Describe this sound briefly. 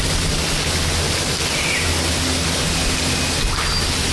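Scattered short chirps of small birds over a low rumble of breeze buffeting the microphone.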